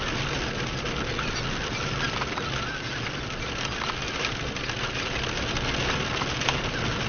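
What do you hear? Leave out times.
Distant massed calling of a large feeding flock of red-breasted and greater white-fronted geese, a steady high chatter.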